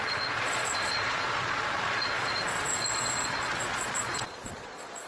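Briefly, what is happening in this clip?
HO scale model passenger train rolling along the track: a steady whirring rattle with faint clicks of the wheels over the rail joints.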